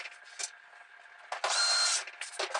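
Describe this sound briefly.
Cordless electric screwdriver driving screws into a keyboard's bottom panel.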